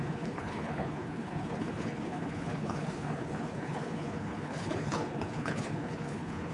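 Steady rumbling hum of a commercial kitchen, with a metal spoon now and then clinking and scraping in an aluminium pan as pasta is stirred over a gas flame.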